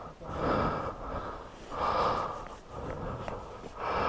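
A person breathing close to the microphone: several short, noisy breaths, roughly one every second or so.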